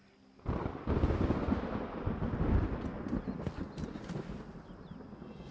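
A sudden loud crack of thunder about half a second in, rolling on as a long rumble that slowly dies away.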